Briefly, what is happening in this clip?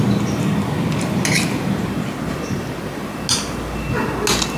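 Metal kitchen utensils clicking against a footed glass dessert cup.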